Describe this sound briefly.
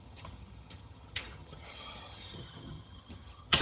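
Front door being opened and shut, with a few faint clicks.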